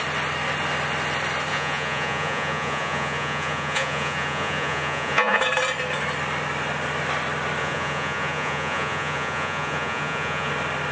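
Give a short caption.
Fire truck engine running steadily at a constant speed, powering the aerial ladder's hydraulics while the ladder is raised.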